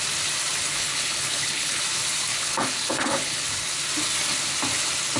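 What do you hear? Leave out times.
Ground beef sizzling steadily as it browns in a frying pan.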